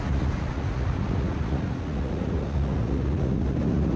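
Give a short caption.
Ocean surf breaking and washing, with wind buffeting the microphone.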